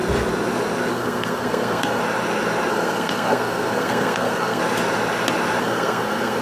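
Steady hiss of quiet room tone broken by sharp clicks, four of them about a second apart.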